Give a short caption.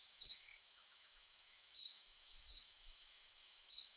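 A small bird chirping.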